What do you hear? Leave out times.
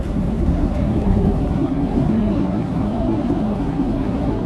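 Steady, low rushing sound of surf breaking on a shore.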